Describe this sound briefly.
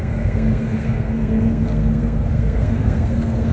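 An engine running steadily with a low rumble and a hum, as from a car or boat under way.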